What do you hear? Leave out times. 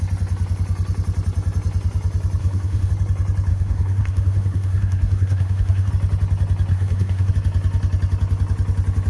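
Yamaha Bear Tracker 250 ATV's single-cylinder four-stroke engine idling steadily, with the carburettor issues fixed and the engine running well.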